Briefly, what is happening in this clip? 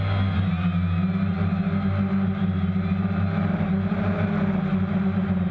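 Drone's electric motors and propellers running in flight, heard through the onboard camera as a loud, steady hum whose pitch wavers slightly as the throttle changes.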